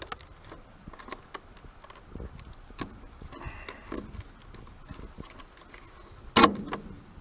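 Small plastic wire-harness plugs being unclipped and pulled off battery-management boards: a scatter of light clicks and rattles of plastic and wire, with one loud sharp snap about six and a half seconds in.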